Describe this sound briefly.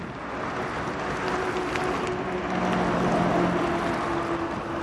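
Wind buffeting the microphone over a steady outdoor rumble.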